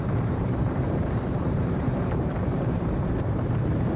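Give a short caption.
Steady wind rush on the microphone of a motorcycle riding at speed, with the engine and road noise running underneath.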